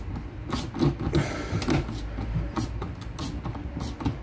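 A hand screwdriver driving a screw into a Land Rover door-top window frame, making irregular small clicks and creaks, with sharper ticks about a second and two seconds in. The screw is binding and not going fully home.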